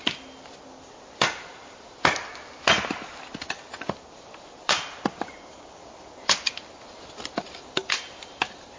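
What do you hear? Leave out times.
Small axe chopping and splitting firewood on a stump chopping block.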